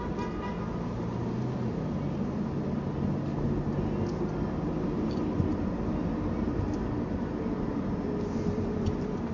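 Steady engine and road hum of a car driving through city traffic, heard from inside the cabin.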